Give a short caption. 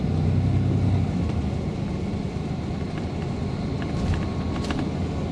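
Tour bus engine and road noise heard from inside the moving bus.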